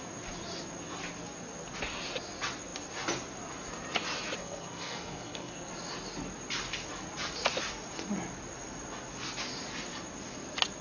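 A steady high-pitched trill or whine, with scattered light clicks and knocks over it, the sharpest a little before the end.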